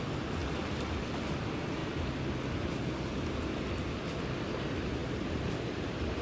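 Steady low rumble and rush of water pouring out of a dam's spillway gates.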